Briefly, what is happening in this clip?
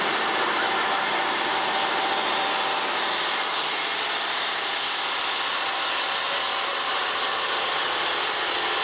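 Steady noise of a moving passenger boat: water rushing along the hull over the boat's engine running, with a few faint steady tones.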